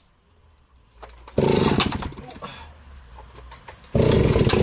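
Stihl 041AV 61cc two-stroke chainsaw revved hard twice, about one and a half and four seconds in. Between the revs it drops back to a low, lazy idle.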